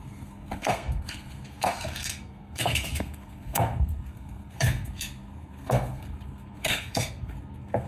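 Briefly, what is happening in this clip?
Stiletto heels stamping on toy cars and a tiled floor.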